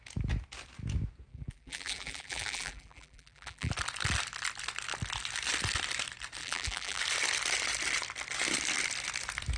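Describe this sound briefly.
Clear plastic wrapping around packets of bangles crinkling and rustling in the hands as they are lifted out of a cardboard box, with scattered low handling bumps.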